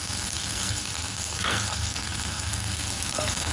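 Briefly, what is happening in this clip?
Sliced onions sizzling steadily in hot oil in a kadhai.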